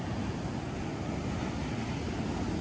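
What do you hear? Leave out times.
Ocean surf breaking on the beach, mixed with wind rumbling on the microphone: a steady low rush with no breaks.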